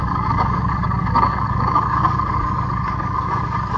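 Motorcycle engine running steadily during a ride, with a few light knocks, the sharpest about one and a half seconds in.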